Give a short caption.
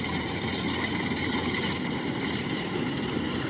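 Rice combine harvester's diesel engine running steadily under load as it drives along the field edge cutting rice.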